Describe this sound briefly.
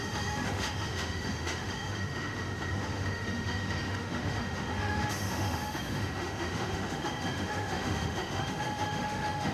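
Electric steeple cab locomotive No. 298 running along street track, heard from inside its cab.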